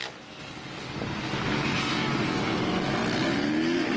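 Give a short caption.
Small supermoto race motorcycles' engines revving on the track, pitch repeatedly climbing and dropping with throttle and gear changes, several bikes overlapping.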